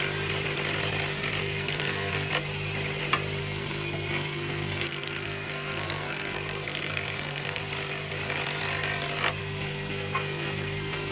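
Wood jointer-planer running steadily while its cutterhead planes a strip of hardwood fed across the table: a dense, noisy shaving sound over a low hum that pulses about twice a second, with a couple of sharp clicks.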